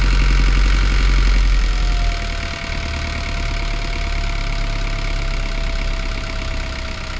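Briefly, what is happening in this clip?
Hino Liesse bus's 4.7-litre J05D four-cylinder diesel engine on the move.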